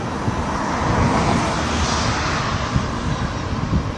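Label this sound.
port machinery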